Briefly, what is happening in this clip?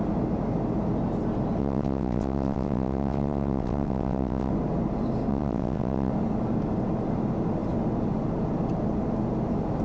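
Steady cabin drone of an Airbus A340-300 in flight, heard from inside the passenger cabin: engine and airflow noise from its four CFM56 engines, even and unchanging.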